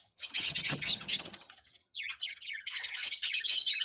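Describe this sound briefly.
A flock of budgerigars chattering.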